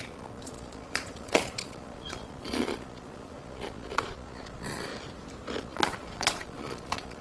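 Crab-flavoured potato chips being bitten and chewed: irregular sharp crunches, a few to each second or two, with the loudest about one and a half seconds in.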